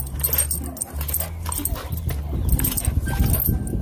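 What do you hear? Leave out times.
A dog whimpering and yipping, over a steady low rumble with scattered short clicks and knocks.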